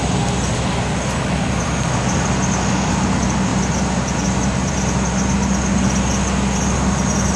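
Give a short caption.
Steady engine and road hum heard from inside a moving car's cabin.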